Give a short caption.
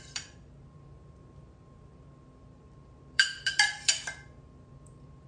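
A metal spoon clinking against a stainless steel saucepan and a ceramic baking dish while cooked diced pineapple is spooned out, in three short bursts of sharp clinks.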